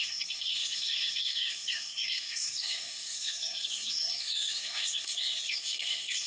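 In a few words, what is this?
birds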